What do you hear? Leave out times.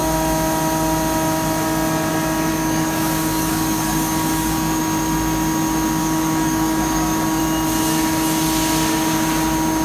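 Large gantry CNC milling machine cutting a metal plate: a steady whine of several held tones from the spindle, over a high hiss of cutting that swells and fades.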